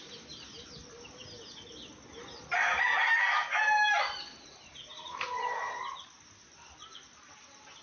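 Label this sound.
rooster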